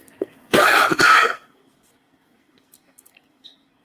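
Two loud coughs in quick succession.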